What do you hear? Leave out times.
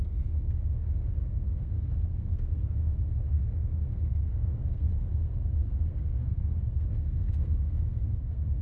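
Steady low rumble of a car driving along an unpaved lane, heard from inside the cabin.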